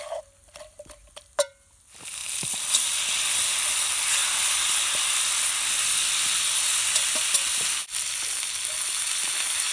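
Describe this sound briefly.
Beef short ribs and chorizo frying in a cast iron Dutch oven over a campfire, stirred with a wooden spoon.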